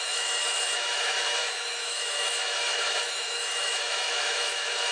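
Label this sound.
table saw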